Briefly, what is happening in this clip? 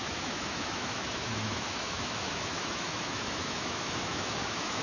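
Waterfall.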